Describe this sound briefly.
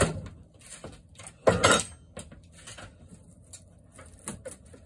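A wooden cabinet being worked loose by hand: irregular knocks, bangs and scrapes of wood on wood.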